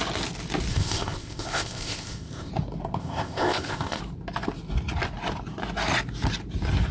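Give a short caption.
Plastic shrink-wrap being torn off a cardboard trading-card blaster box and crinkled in the hands, with scattered sharp crackles and taps.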